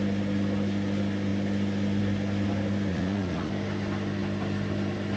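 Front-loading washing machine in a slow spin, drawing about 100 watts: the drum turning with a steady electric motor hum.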